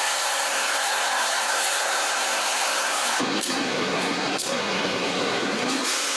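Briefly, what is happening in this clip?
Welding arc hissing steadily on steel tubing in a jig.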